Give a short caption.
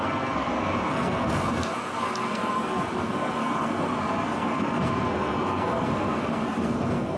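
Sapporo electric streetcar running along street track, heard from inside the driver's cab.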